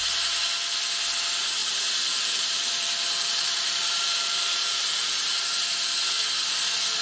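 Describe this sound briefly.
Hilti wall saw's diamond blade cutting wet concrete: a steady, loud hiss with a faint whine.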